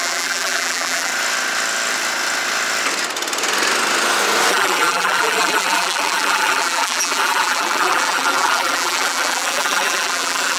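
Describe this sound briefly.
6 HP Briggs & Stratton single-cylinder flathead engine, running a riding mower with a milled head for higher compression, pulling under load.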